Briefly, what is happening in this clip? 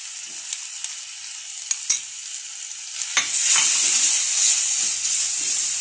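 Masala paste frying in hot oil in a clay pot, a wooden spoon scraping and stirring it through onions and green chillies.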